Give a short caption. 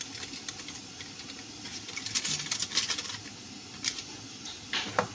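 Aluminium foil crinkling and rustling as a spoon scoops bean batter into a foil pouch.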